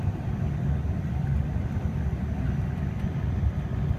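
Steady engine and propeller noise of a Pilatus PC-6 Porter heard from inside its cabin, a constant deep drone with no change in pitch as the plane moves on the ground.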